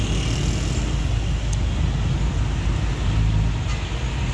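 Busy street traffic noise, steady and fairly loud, mixed with the low engine rumble of a Pakistan Railways GMCU-15 diesel locomotive rolling slowly toward the road crossing. No horn sounds.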